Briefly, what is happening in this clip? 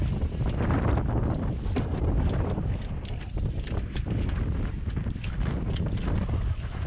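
Strong wind buffeting the microphone in a steady roar, with water rushing and splashing along the hull of a small sailboat beating upwind through chop, rising and falling in surges.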